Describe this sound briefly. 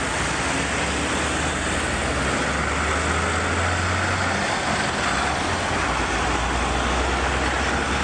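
Steady city street traffic noise: cars and vans driving past with a low engine rumble that swells and fades as they go by.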